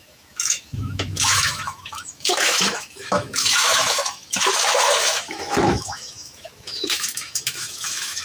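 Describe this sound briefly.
Hands washing banana leaves in a metal pot of water: irregular splashing and rustling of wet leaves.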